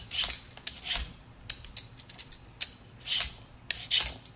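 Vegetable peeler scraping strips of skin off a raw butternut squash in short, quick strokes, about two a second.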